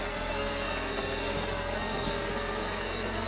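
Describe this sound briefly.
Ropa Tiger 6S self-propelled six-row sugar beet harvester running under load.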